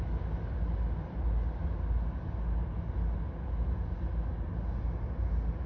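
Passenger train rolling past: a steady, heavy low rumble of wheels on the rails.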